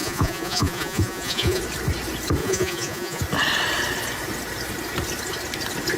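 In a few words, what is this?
hand tapping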